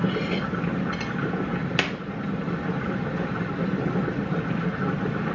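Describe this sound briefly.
Light kitchen handling sounds over a steady background hum: a fork on a ceramic plate and a sriracha squeeze bottle being handled and squeezed.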